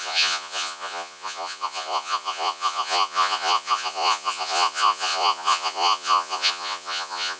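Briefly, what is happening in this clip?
Chukar partridges calling.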